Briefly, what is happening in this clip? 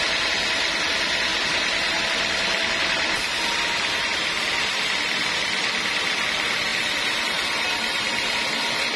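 Homemade band sawmill running steadily, its blade sawing lengthwise through a teak log as the carriage feeds it; a constant machine noise with a steady whine.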